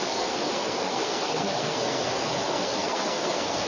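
Shallow river running steadily, a continuous rush of flowing water.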